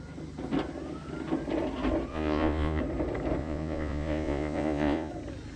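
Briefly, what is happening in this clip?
Raymond/Toyota electric pallet jack driving over rough concrete: a rumbling, rattling ride, with the drive motor's whine rising in pitch a few times as it speeds up.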